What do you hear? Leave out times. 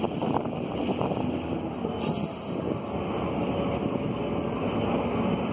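CN EMD GP9 diesel-electric switcher locomotives rolling slowly over a steel railway bridge, a steady engine and wheel rumble.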